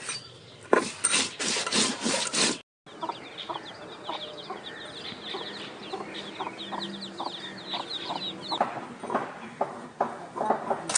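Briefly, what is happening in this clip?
Stone roller worked back and forth on a flat grinding stone (sil-batta), crushing dried red chillies and spices into a wet paste.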